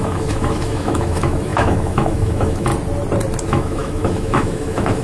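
A metal ladle stirring thick sambar in a pan, giving irregular light clinks and scrapes against the pan, with one sharper knock nearly two seconds in.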